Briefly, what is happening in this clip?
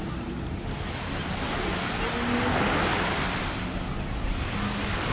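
Small surf washing onto a sandy beach, swelling and ebbing in slow waves, with wind on the microphone.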